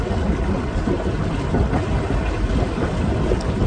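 Steady wind buffeting the microphone, a low rumble over the rush of water from a boat under way on the river.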